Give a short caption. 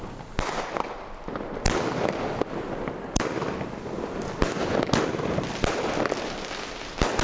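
Fabric Fireworks 'Maximum Force' firework cake firing shot after shot.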